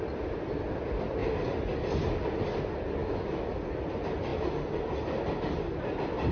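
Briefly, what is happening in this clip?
New York City subway car running through a tunnel: a steady loud rumble of wheels on the rails and car body.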